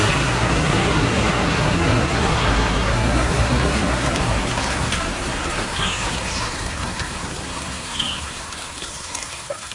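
Rushing, water-like noise of a flowing stream that slowly fades, with a bird repeating a short falling chirp about every two seconds.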